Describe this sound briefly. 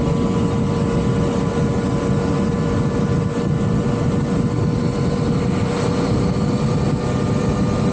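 Vehicle engine running under way at a steady cruising speed.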